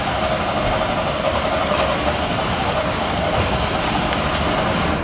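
A motor vehicle engine running steadily.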